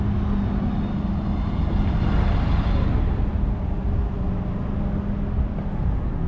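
Street traffic: motor vehicle engines running close by, with the sound swelling as a vehicle passes about two seconds in.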